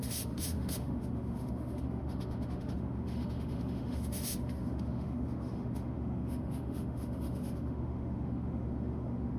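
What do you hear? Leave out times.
Graphite pencil sketching on sketchbook paper.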